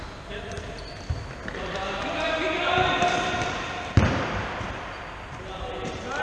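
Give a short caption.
A football being kicked and bouncing on a hardwood sports-hall floor, sharp echoing thuds at irregular intervals.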